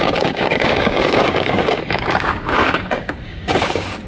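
Plastic bag rustling and crinkling as a clutch assembly is pulled out of it by hand, a dense crackle that eases off about three seconds in.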